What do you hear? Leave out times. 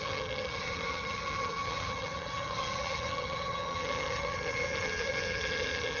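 DJI FPV drone hovering close by.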